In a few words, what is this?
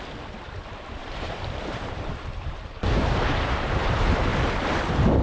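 wind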